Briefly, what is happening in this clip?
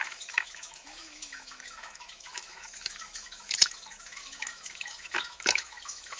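Water trickling and dripping steadily, with a few sharp clicks standing out now and then.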